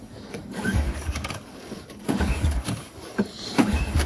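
Irbis Tungus snowmobile engine being cranked over in about four short attempts that do not catch. The engine will not start, as if no fuel is getting through.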